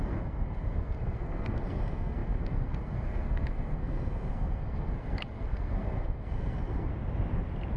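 Steady rush of wind over a camera microphone during a descent under an open parachute canopy, with a single sharp click about five seconds in.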